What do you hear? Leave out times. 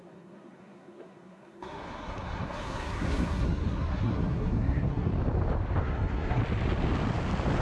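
Wind buffeting a camera mounted on the outside of a moving car, over the car's road noise: a loud, steady rush.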